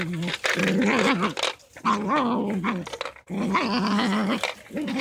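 Small dog growling in long, wavering stretches with brief breaks while tugging at a toy telephone, and a few sharp clicks between the growls.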